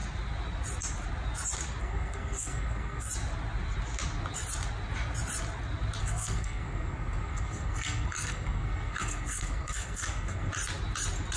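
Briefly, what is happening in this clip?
Vegetable peeler scraping the skin off a potato.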